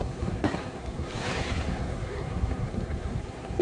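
Fireworks going off: two sharp bangs, one under a second in and one near the end, over a low steady background rush.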